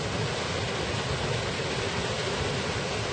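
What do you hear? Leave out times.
Mountain stream rushing over granite cascades, a steady hiss of white water.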